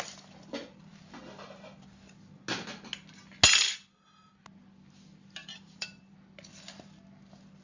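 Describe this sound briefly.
Steel spoon scraping and clinking against a steel plate as sliced radish is tossed with ground spices, in irregular strokes.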